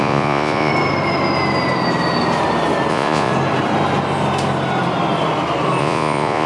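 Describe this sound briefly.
Articulated city bus heard from inside the cabin while under way: engine and driveline running steadily.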